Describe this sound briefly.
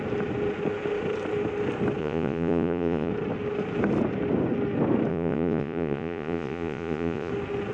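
Zero 10x electric scooter riding along a concrete path: a steady motor whine over continuous tyre and wind noise.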